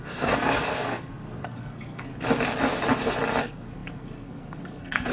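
Three slurps of glass noodles from soupy tteokbokki: two long ones of about a second each, then a short one near the end.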